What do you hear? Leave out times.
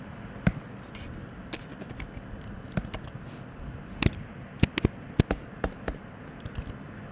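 Computer keyboard keystrokes typed in uneven runs, a few clicks sharper and louder than the rest, over a steady low background hum.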